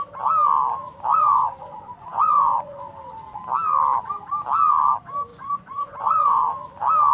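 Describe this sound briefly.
Zebra dove (perkutut) calling over and over in its rolling cooing phrases.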